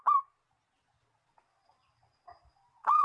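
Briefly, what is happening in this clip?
Zebra dove (perkutut) singing.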